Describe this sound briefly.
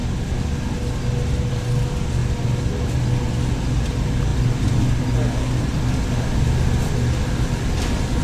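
Shopping cart pushed across a store floor, a steady low rumble from its wheels and frame.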